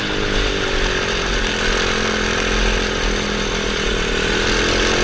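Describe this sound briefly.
Small single-cylinder engine of a 110cc quad running under way on a gravel road, heard from the rider's helmet.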